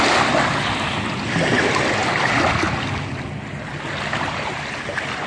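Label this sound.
waves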